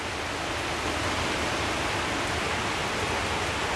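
Heavy rain pouring down steadily on a wooden deck and lawn, a sudden downpour; the hiss grows a little louder over the first second, then holds.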